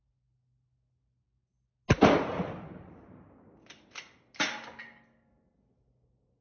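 A single shot from a 1940 K98 Mauser bolt-action rifle firing a handloaded 8mm Mauser round, echoing and dying away for over a second under the covered range's wooden roof. About two seconds later the bolt is worked: two quick metallic clicks, then a louder clack with a short ring.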